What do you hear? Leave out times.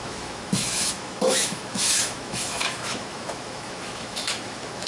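Sheets of cardstock and patterned paper being handled and laid down on a wooden tabletop: a few light taps and short paper rustles.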